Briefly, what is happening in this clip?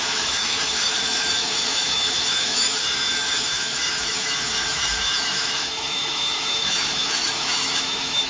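Angle grinder grinding an old weld and edge off an aluminum tube, with a steady high whine.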